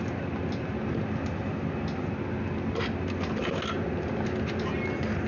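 Small tools and a spool of desolder braid being handled and set down on a wooden workbench: a few light clicks and taps, with a short cluster about three and a half seconds in, over a faint steady hum.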